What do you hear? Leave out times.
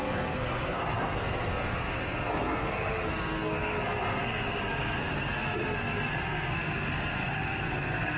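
Taipei Metro C371 metro train heard from inside the car as it slows into a station: continuous wheel-on-rail rumble with a steady high whine.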